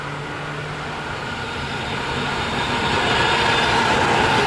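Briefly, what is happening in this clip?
Diesel-hauled freight train passing close at speed.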